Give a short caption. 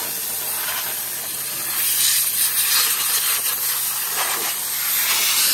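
Wood-Mizer LT40 Hydraulic band sawmill sawing a log: a steady hiss of the band blade in the cut and sawdust being thrown out, over the steady hum of the mill's engine.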